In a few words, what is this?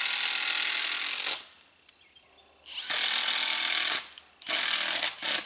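drill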